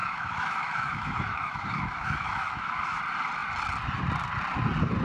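A large flock of demoiselle cranes calling all at once: a continuous din of many overlapping calls, with no single call standing out, over an irregular low rumble.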